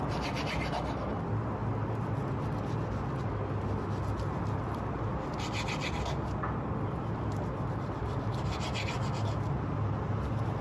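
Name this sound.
scraping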